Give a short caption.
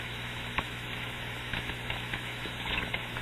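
Upper-sideband receiver on the 11-metre band passing open-channel band noise.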